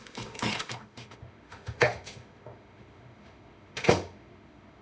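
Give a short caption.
Kitchen knife cutting raw russet potatoes into fries on a wooden cutting board.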